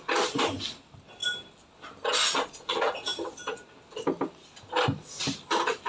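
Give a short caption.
Silicone spatula scraping and knocking against a glass mixing bowl while thick macaron batter is folded, in irregular strokes.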